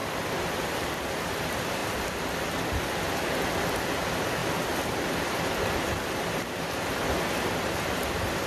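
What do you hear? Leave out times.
Heavy rain pouring onto forest trees, with wind: a steady rushing hiss with irregular low rumbles of wind.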